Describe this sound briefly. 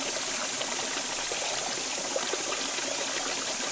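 Shallow stream running over rocks: a steady rush and babble of water.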